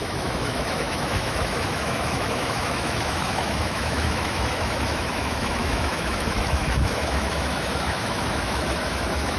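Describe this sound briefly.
Steady rushing of running water at a trout pond, with trout churning the surface.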